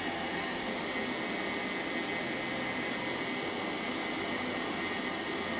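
Electric stand mixer running steadily, beating cheesecake batter, an even motor hum and whir with no change in speed.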